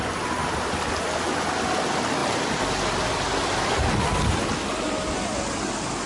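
Shallow rocky mountain stream running over boulders in small cascades: a steady, even rush of water. A brief low rumble rises over it about three and a half seconds in.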